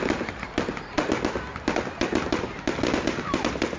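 Fireworks going off in quick, irregular succession: a string of sharp bangs and crackles, several a second.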